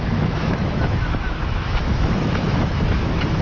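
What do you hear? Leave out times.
Wind buffeting the microphone over the steady wash of small breaking surf on a beach.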